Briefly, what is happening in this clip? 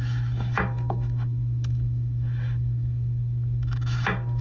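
Kitchen knife chopping a zucchini into thick rounds on a wooden cutting board.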